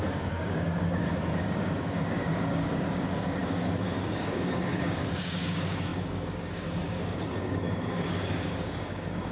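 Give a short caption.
CSX diesel freight train passing close, with a dense clatter of wheels on rail.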